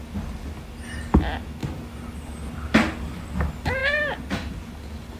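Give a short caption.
Newborn two-day-old kittens mewing faintly a few times.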